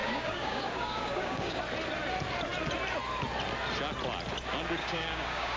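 A basketball bouncing on a hardwood court during live play, with a steady hum of crowd voices in a large arena.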